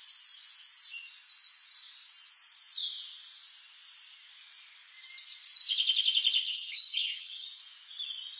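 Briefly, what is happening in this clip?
European robin singing in short, high-pitched phrases of trills and warbles with pauses between them.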